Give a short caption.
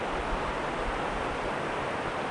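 Small river pouring over a low rock ledge: a steady rush of falling and churning water.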